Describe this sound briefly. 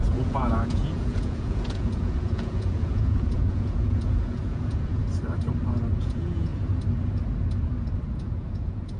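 Cabin sound of a Hyundai HB20 with the 1.6 four-cylinder engine and four-speed automatic, driving on city streets: a steady engine and road rumble.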